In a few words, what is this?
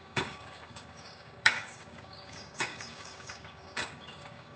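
pickaxe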